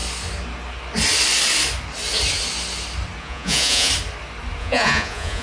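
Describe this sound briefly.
A man breathing hard from exertion during slow step-ups.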